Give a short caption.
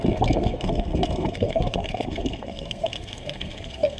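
Underwater ambience.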